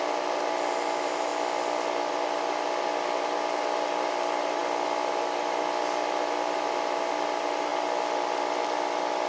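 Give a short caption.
Steady electric hum of a small motor running, with several fixed tones over a faint hiss, from the aquarium's equipment.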